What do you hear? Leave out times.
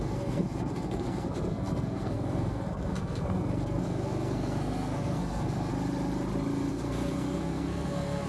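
Honda Trail 125's single-cylinder engine running steadily as the motorcycle is ridden along a dirt trail.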